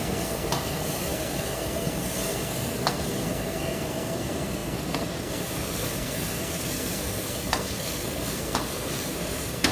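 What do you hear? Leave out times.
A steel ladle stirring in a steel wok of sizzling food on a commercial gas wok burner.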